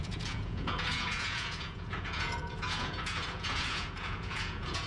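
Ratchet chain binder being cranked to tighten a tie-down chain, giving repeated ratcheting clicks about one or two a second, with chain rattle, over a steady low hum.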